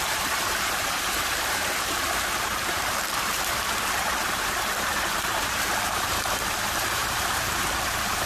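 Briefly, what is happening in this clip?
Whirlpool water rushing steadily.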